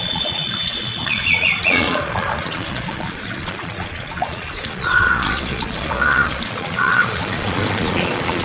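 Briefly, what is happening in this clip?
Small birds calling in the trees: short chirps, often in quick groups of two or three.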